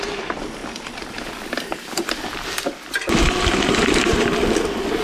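Electric mountain bike riding a rocky trail: the motor's steady whine over tyre noise and the sharp clicks of stones and gear. A little over two and a half seconds in it gets suddenly louder, with wind rumbling on the microphone.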